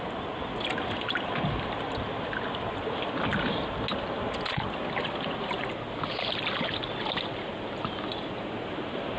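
Water sounds from a stand-up paddleboard being paddled on calm water: steady lapping and trickling against the board, with scattered splashes and drips from the paddle, the sharpest ones a little past the middle.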